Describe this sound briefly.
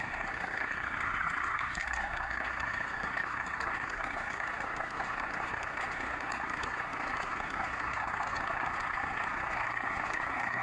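Steady mechanical hum from the research boat's machinery, heard underwater through a GoPro housing on a CTD as it is hauled up, its tones drifting slowly.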